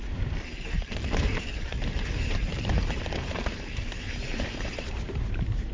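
Mountain bike being ridden over a dirt trail: tyre noise and a continual rattle of clicks and knocks from the bike, over a low rumble.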